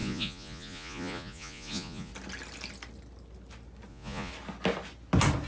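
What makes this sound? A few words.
liquid pouring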